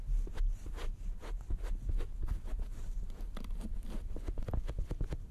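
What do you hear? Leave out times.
Makeup sponge dabbed rapidly against the skin close to the microphone, giving a stream of soft, muffled taps with deep thuds.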